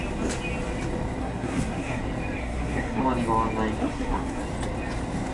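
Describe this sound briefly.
JR West 221 series electric train running, heard from inside the front car: the traction motor and gear whine climbs slowly in pitch as the train accelerates, over a steady rumble of wheels on rail.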